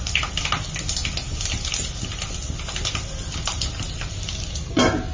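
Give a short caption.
Hot tempering oil with mustard seeds and peppercorns crackling in a steel pan, many small pops over a faint hiss, with a few sharper clinks of the steel lid.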